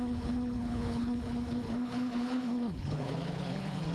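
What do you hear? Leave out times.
Blade 350 QX quadcopter's four brushless motors and propellers whining, heard from the camera on board.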